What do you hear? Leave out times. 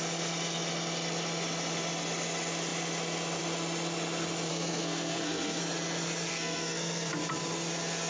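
4-axis CNC router spindle running steadily as its bit carves through white polystyrene foam: a constant hum over the hiss of the cut.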